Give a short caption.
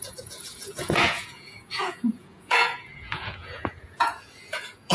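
An aluminium cake tin knocking and tapping as it is handled on top of a steamed milk cake on a plate: a handful of separate sharp knocks.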